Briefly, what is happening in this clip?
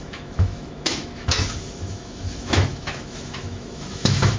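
Wooden art easel being handled and set up.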